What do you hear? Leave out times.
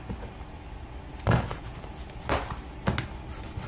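Handling of a leather wallet on a cutting mat: about half a dozen light, separate taps and knocks as it is folded, pressed and set down, with soft handling noise between them.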